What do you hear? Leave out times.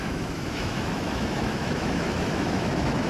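Surf washing up the beach, a sheet of foaming swash that grows steadily louder as the wave runs in.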